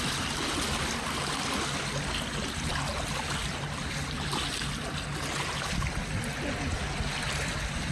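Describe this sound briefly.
Small sea waves washing and lapping against shoreline rocks.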